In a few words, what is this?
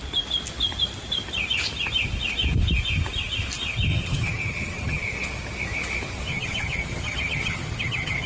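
bird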